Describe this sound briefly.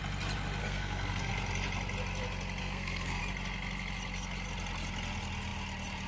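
Komatsu D20P bulldozer's diesel engine running steadily.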